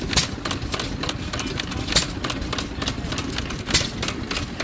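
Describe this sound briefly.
1920s ARCO Type GH 2 hp hit-and-miss engine (Hercules Gas Engine Co.) running on its governor.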